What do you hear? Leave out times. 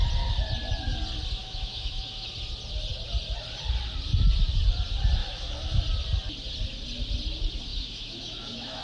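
Birds calling at dawn, short calls and whistled glides coming and going over a steady high hiss.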